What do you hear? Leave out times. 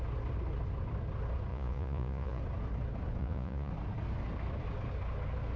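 Fishing boat's engine running steadily with a low hum, under a constant rushing noise.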